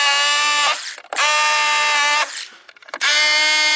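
Bosch hammer drill, set on hammer with a 6 mm masonry bit, drilling out rivets in three bursts of about a second each. Each burst is a high whine that rises as the drill spins up and drops as it stops. The audio is fast-forwarded.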